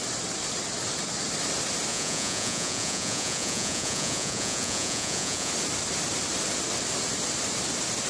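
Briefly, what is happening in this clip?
Rapids and a large waterfall in flood.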